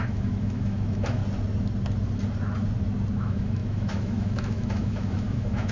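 Metal kebab skewers clinking now and then as they are turned over a charcoal grill, over a steady low mechanical hum.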